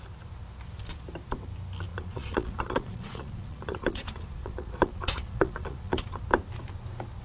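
Hand ratchet clicking in short, irregular runs while a battery terminal bolt is worked down over a wire ring terminal, with light metal clinks.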